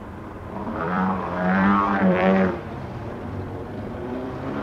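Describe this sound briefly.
Engine of a large-scale AJ Laser radio-controlled aerobatic plane in flight.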